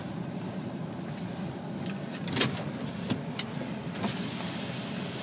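Steady low hum of a car idling, heard from inside the cabin, with a few scattered light knocks and clicks.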